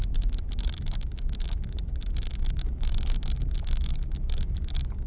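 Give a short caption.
Car driving, heard from inside the cabin.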